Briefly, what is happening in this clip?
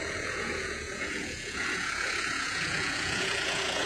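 Passenger bus driving past at close range, its engine and tyre noise growing louder as it comes alongside.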